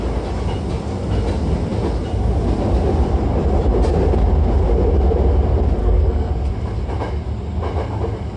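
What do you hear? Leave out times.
Hankyu commuter train running at speed, heard from inside the passenger car: a steady low rumble of wheels on rails.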